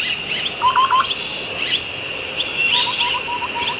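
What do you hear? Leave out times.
Common mynas chirping.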